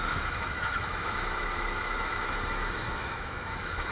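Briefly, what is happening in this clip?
Go-kart engines running steadily, their pitch rising and falling slowly now and then.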